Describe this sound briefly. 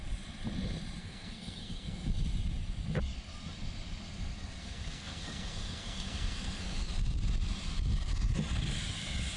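BR Standard Class 2 2-6-0 steam locomotive 78022 approaching under steam with rapid exhaust beats.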